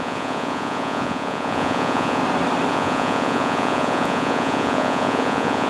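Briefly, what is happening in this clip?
Diesel engine of a parked fire engine idling: a steady, unbroken drone with a constant hum through it.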